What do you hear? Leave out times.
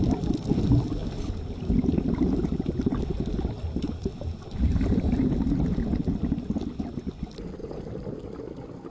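Scuba regulator exhaust heard underwater.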